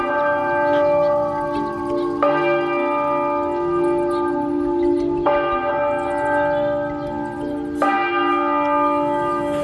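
A church bell tolling: four single strikes about two and a half to three seconds apart, each left ringing on into the next.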